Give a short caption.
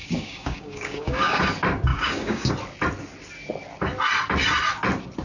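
A person eating.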